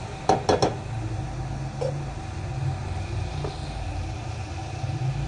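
A metal spoon knocking twice against a metal cooking pot about half a second in, with a fainter tap or two later, over a steady low hum and hiss.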